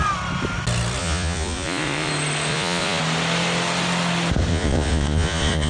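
Engines of off-road vehicles revving hard while spinning donuts, in quick cut clips: a side-by-side buggy, then an all-wheel-drive car holding a steady high engine note. For about a second and a half past the middle, a rapid clatter of knocks and rattles sounds over the engine, as wheels throw mud and debris.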